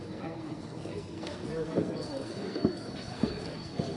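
Indistinct chatter in an echoing sports hall, with footsteps on the hard floor and a few sharp knocks about two and three seconds in.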